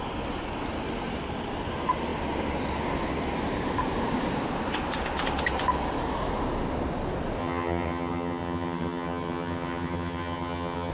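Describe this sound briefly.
Steady road traffic noise at an intersection: a low rumble of car engines and tyres.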